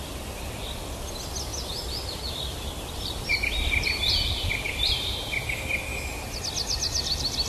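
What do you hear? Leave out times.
Several birds chirping and calling in fast trills of rapidly repeated notes, overlapping at times, over a steady low rumble.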